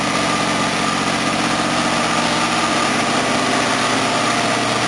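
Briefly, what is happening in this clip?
GM LS3 6.2-litre V8 running steadily at a fast idle of about 1,600 rpm through a freshly built twin-muffler exhaust, warming up just after its first start.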